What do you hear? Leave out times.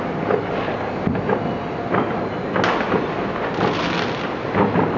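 Distant fireworks going off: irregular bangs and pops over a steady city rumble.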